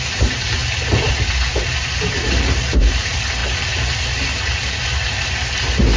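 Tomato and onion frying in oil in a pan: a steady sizzle, with a few light knocks, the loudest about halfway through and another near the end.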